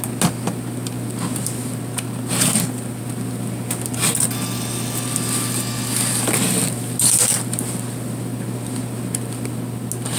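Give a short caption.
Olympus Camedia C-4040Z zoom lens motor whirring and clicking as the lens drives in and out.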